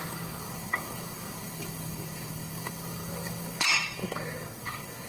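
A single sharp metallic clink with a short ring about three and a half seconds in, with a few faint clicks around it. These are the steel cross pin and carrier of a Ford 8.8 Traction-Lok differential knocking together as the pin is worked into place by hand.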